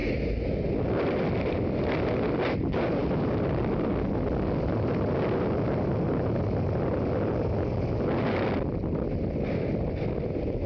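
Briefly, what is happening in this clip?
Loud, steady wind noise rushing over a skydiver's helmet-camera microphone in freefall.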